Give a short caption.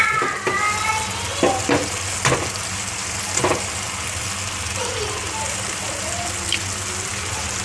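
Eggs frying in hot oil on onion-tomato masala in a non-stick pan: a steady sizzle, with a few sharp taps and clicks scattered through it.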